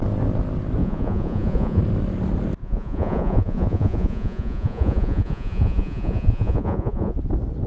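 An engine running with a steady hum, then after a sudden break about two and a half seconds in, wind buffeting the microphone with a heavy low rumble.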